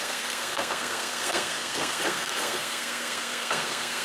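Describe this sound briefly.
Vegetables frying in a hot steel wok: a steady sizzle.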